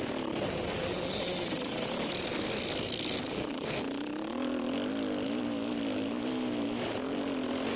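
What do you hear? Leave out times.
Off-road motorcycle engine running hard at racing speed, its pitch rising and falling over and over as the rider opens and closes the throttle through the bends, with a constant rushing hiss over it.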